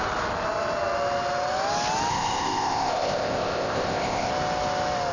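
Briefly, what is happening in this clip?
Electric motors and propellers of a Goby 180 mm mini quadcopter whining in flight, heard through its onboard camera, over a rush of wind and prop wash. Several close tones move together.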